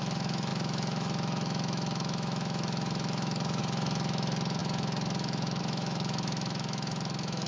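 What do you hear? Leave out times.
Economy Power King 1314 garden tractor's engine running at a steady speed while the tractor pushes snow with a front plow blade.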